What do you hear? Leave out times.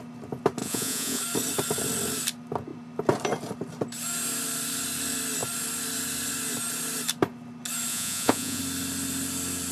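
Cordless drill spinning a wire wheel against a rusty steel hitch ball mount, scouring rust off the metal. The drill stops and restarts several times, with scrapes and clicks as the wheel and the hitch are shifted.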